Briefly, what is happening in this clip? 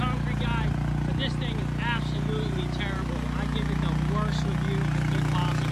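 Small engine of a Cormidi C85 tracked mini dumper running steadily as the machine is driven, with a man's voice talking over it.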